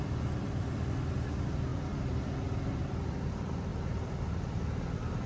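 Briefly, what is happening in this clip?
Loaded goods truck's diesel engine running steadily on the road at an even pace, a low drone with road noise on top.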